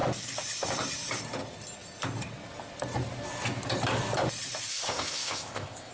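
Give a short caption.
Paint roller frame making machine running its automatic cycle.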